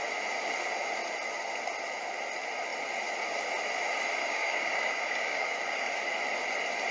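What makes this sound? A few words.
rain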